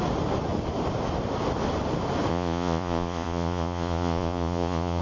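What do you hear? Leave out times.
Steady wind noise buffeting a helmet-mounted action camera at road speed on a Honda Hornet motorcycle, with the bike's inline-four engine running underneath.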